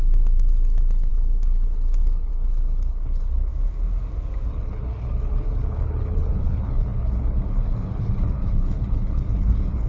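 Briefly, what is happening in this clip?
Car interior noise picked up by a dashcam's built-in microphone. The engine is idling at a stop.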